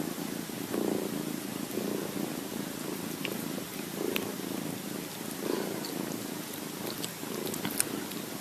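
Kitten purring faintly, the purr swelling in a slow pulse about once a second as it gnaws an ear of corn, with a few faint clicks of its teeth on the kernels.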